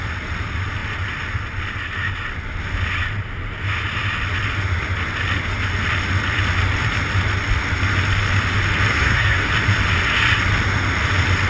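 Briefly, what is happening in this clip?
Skis hissing and scraping over packed, groomed snow on a downhill run, with wind rushing over the microphone.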